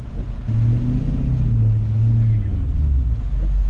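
Pickup truck engine running, heard from inside the cab as a low steady hum that drops to a lower pitch about two and a half seconds in.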